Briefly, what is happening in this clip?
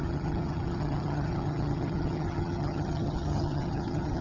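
Tractor-driven groundnut thresher running steadily under load as plants are fed in: a constant engine drone with a steady hum from the machine.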